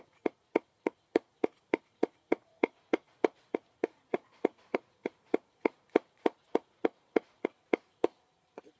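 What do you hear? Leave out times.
Meat cleaver chopping on a round wooden chopping block, mincing food.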